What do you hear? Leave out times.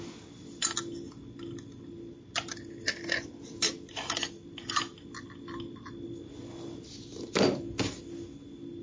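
Metal tongs clicking and tapping against an aluminium source holder as a radioactive source is handled: a few sharp clinks.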